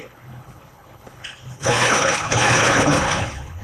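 Electric domestic sewing machine starting up a little before halfway, its pedal-driven motor and needle running in a fast steady whir while stitching a hem, easing off briefly near the end before running on.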